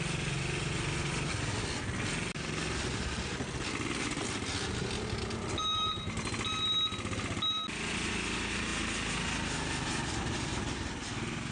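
Small engine of a motorcycle cargo tricycle running close by. About halfway through, a high steady tone cuts in for about two seconds, breaking off and returning twice.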